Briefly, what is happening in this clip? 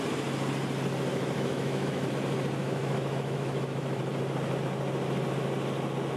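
Steady engine and rotor drone heard inside a light helicopter's cabin in flight.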